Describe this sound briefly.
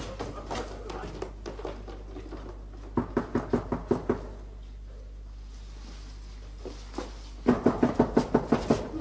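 Rapid knocking on a door.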